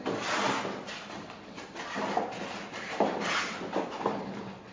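Hands sliding along and pressing down a large sanding belt stretched over a long wooden block, making a few soft scraping swishes as the abrasive is rubbed.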